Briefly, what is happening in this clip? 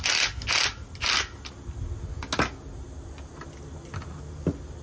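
Cordless drill-driver spinning in short bursts on the fasteners of an air-conditioner indoor fan motor.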